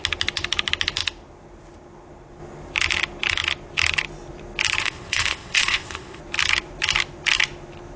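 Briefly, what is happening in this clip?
Typing on a Geonworks Frog mechanical keyboard with lubed Gateron Clear linear switches in an aluminium plate and CRP Desko keycaps.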